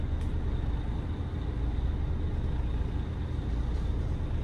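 A motor yacht's engine running steadily under way, a continuous low rumble with no change.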